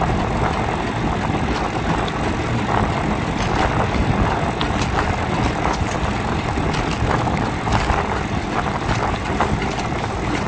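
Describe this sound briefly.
A bicycle rolling along an asphalt road: a steady rush of wind over the bike-mounted microphone and tyre rumble, with a few sharp clicks and rattles from the bike.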